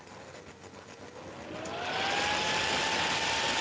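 A motor spinning up: a whine climbs in pitch over about a second and a half and then holds steady, over a rushing noise that grows louder.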